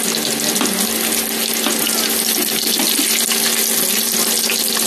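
Breaded vegetable chops deep-frying in hot oil in a karahi, the oil sizzling steadily. A few sharp clicks of a spatula against the pan come as the chops are turned.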